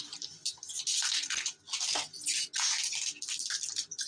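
Hockey trading-card pack wrapper crinkling and tearing as it is peeled open by hand: a quick, irregular run of crackles and rustles.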